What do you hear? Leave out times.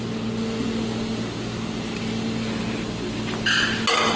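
Steady mechanical hum in a kitchen.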